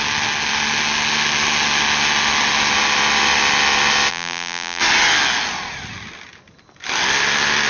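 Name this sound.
power drill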